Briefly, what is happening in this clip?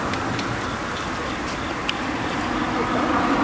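Outdoor street ambience: a steady wash of traffic noise with people talking indistinctly nearby.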